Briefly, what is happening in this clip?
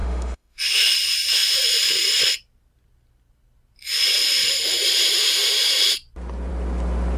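Angry domestic cat: a long, wavering, low moaning yowl that slides down in pitch.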